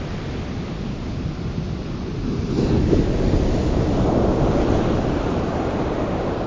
A gusty morning over a receding tide on the shingle beach. This is another experiment with longer recordings.